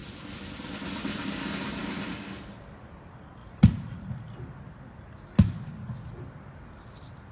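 A rushing noise for the first two and a half seconds or so, then two sharp, loud thumps about two seconds apart, each trailing a short low ring.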